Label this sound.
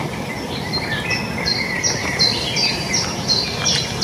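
bird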